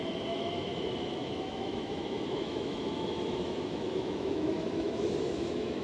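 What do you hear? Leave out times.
JR West 227 series 'Red Wing' electric multiple unit pulling past on the adjacent track.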